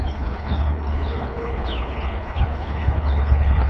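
Birds chirping with short, mostly falling high calls scattered throughout, over a low rumble.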